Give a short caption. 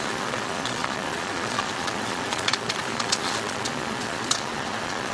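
A steady machine hum, with light clicks and crackles from hands pressing a raw chicken breast into shredded Parmesan breading in a plastic bowl.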